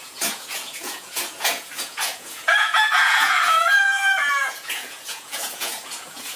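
A rooster crows once about three seconds in, a call of about two seconds that ends in a falling glide. Around it come quick short smacks of eating at the pig's trough.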